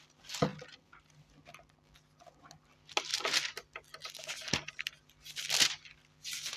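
Thin Bible pages being turned and leafed through by hand: paper rustling in several brief bursts, the longest near the middle and near the end.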